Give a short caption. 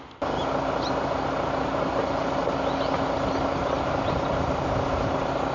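Train running on the line, heard from on board.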